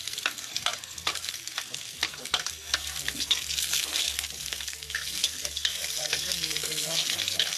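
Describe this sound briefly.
Minced garlic sizzling in hot oil in a wok, with a metal spatula scraping and clicking against the pan as it is stirred.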